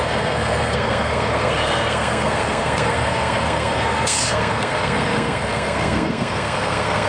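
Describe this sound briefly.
Peterbilt semi truck's diesel engine running.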